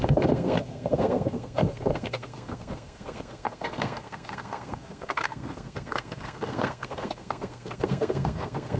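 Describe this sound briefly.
Handling noises as a PS4 console and its cables are set in place: scattered light knocks, clicks and rustling.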